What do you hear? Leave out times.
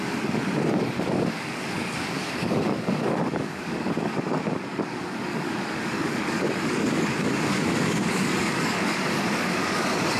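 Freight train of tank cars rolling past: a steady rumble and clatter of steel wheels on the rails, with a few louder knocks.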